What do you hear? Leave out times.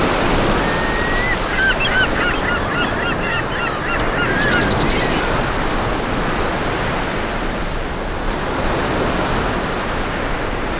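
Sea waves washing steadily, with birds calling in three bouts of wavering cries.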